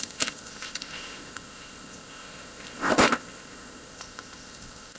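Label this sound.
revolver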